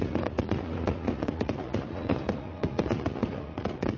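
Aerial fireworks bursting in a rapid, continuous barrage of sharp bangs and cracks, about four or five a second, over a steady rumble.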